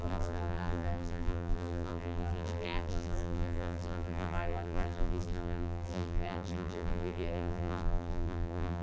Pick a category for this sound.
Soundscapes > Urban